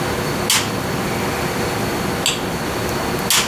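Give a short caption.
Four sharp clicks at uneven intervals as the metal parts of a Ferrari 308 gearshift mechanism are handled and fitted together, over a steady background hum.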